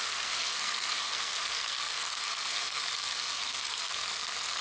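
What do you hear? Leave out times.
Thick marbled beef steak searing in an iron skillet over a wood fire: a loud, steady sizzle as its fat renders and spits, with a few sharp pops.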